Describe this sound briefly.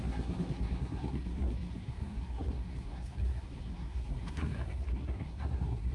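Car engine running and low road rumble heard from inside the car's cabin while driving slowly.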